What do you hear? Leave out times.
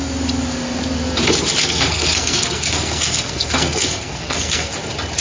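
Level crossing barriers rising.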